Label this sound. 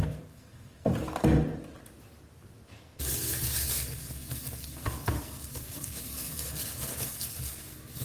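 sink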